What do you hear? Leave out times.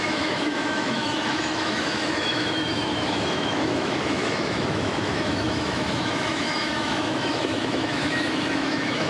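Double-stack intermodal container cars rolling past at steady speed: steel wheels clattering over the rails, with a high wavering squeal from the wheels.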